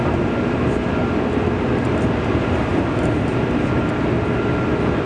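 Interior running noise of a JR East 205 series electric multiple unit at a steady speed: an even rumble of wheels on rail with a few faint steady tones over it.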